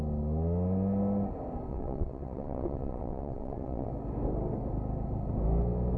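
ATV engine under throttle, its pitch rising for about two seconds, then dropping away as the throttle comes off. A rough rumble from riding the dirt trail follows, and the engine revs up again near the end.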